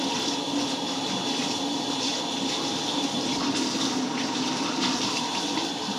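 Tap water running steadily and splashing as semi-permanent hair color is rinsed out of hair.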